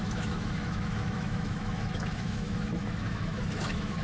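Steady low hum of a fishing boat's outboard motor running at idle, with a couple of faint ticks near the end.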